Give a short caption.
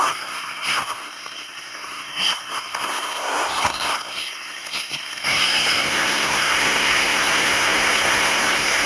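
Off-road motorcycle riding along a dirt trail, picked up by a camera carried on the ride.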